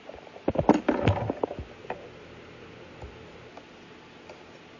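Handling knocks and clicks as a phone camera is picked up, moved and set down on a table, a quick flurry for about a second, followed by quiet room tone.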